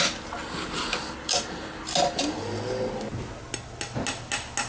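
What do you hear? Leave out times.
A metal butter knife and a plastic credit card scraping and clicking against the woofer's aluminum trim ring as it is pried loose from its double-sided tape, with scattered metallic clinks.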